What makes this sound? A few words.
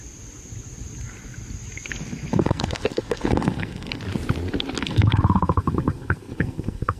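underwater bubbles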